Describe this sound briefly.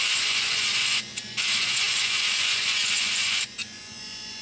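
ORIA mini rotary tool whining at high speed as its small bit grinds on metal battery contacts, running in several spells with short stops between.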